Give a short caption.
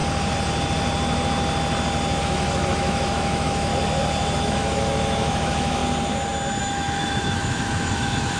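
Embraer EMB-110 Bandeirante's twin turboprop engines and propellers running at high power, with a steady high whine, as the plane climbs out after takeoff.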